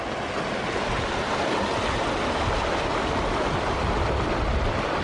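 Small mountain creek rushing over rocks and down a little cascade: a steady, even hiss of running water.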